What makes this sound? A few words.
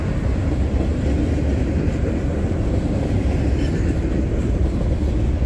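freight train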